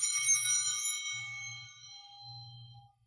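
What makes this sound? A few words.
altar bell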